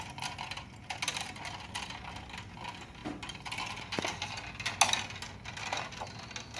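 Electrical wires, the bare copper grounds among them, being handled and pulled at a two-gang switch box: irregular light clicks, scrapes and rattles of wire against the box.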